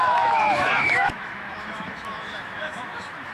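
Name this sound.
shouting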